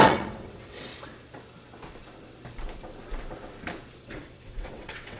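A wooden spoon knocking and scraping in a steel pot for a moment, then the faint sizzle of chopped onions sautéing in olive oil, with a few scattered pops and ticks.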